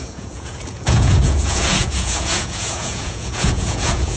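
Rough scraping and rubbing strokes, the loudest about a second in, then repeating irregularly.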